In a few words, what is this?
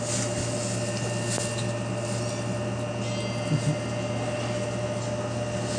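hum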